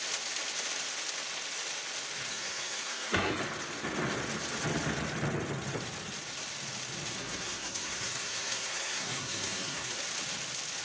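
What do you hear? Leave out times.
Heavy rain falling steadily on the street and on the window glass.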